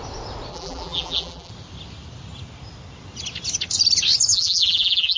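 A songbird singing: two short chirps about a second in, then a loud burst of rapid, repeated high notes from about three and a half seconds in that cuts off abruptly just before the end.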